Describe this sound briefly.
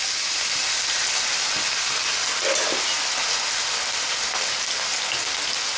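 Chopped ingredients sizzling in hot oil in a nonstick wok, stirred with a wooden spatula.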